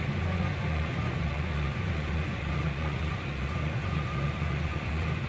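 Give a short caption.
Honda Odyssey's engine idling steadily, a low even hum.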